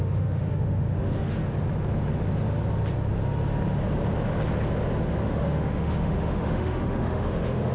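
Side-by-side UTV engine running steadily under way, heard from aboard the machine, with a faint tick about every second and a half.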